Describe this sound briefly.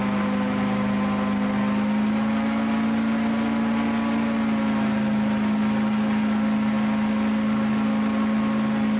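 Airboat engine and propeller running at speed, a loud steady drone.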